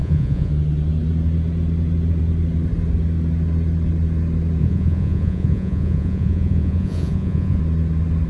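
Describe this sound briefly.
Car engine and road noise heard from inside the cabin while driving, a steady low drone.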